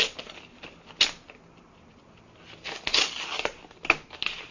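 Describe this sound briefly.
Paper envelope being opened and a folded letter pulled out and unfolded by hand: a few short paper rustles.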